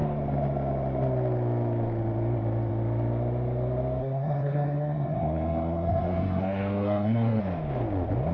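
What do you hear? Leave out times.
Benelli TRK 502's parallel-twin engine and exhaust under way, recorded from the bike.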